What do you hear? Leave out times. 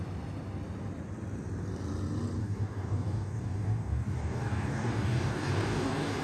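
A pack of dirt-track race cars' V8 engines running and accelerating on a start, passing the fence.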